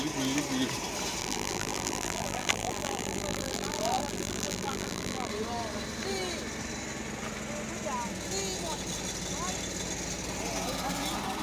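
Crane truck's engine idling steadily, with faint voices of people talking over it.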